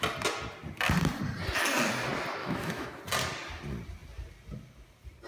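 A few scattered knocks and thumps, with a short rustling noise about two seconds in and one sharp loud click a little after three seconds, then quieter.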